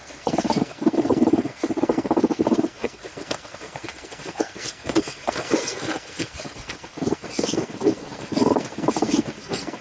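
Rapid rubbing and scraping across a tiled surface in short bursts of about a second each, from tiling work on the freshly laid tiles. There is a single sharp click about four and a half seconds in.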